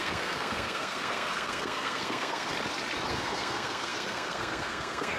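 Footsteps on an asphalt road over a steady outdoor hiss, with a short bird call near the end.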